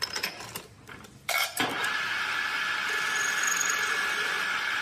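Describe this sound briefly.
Metal lathe running steadily with a thin high tone.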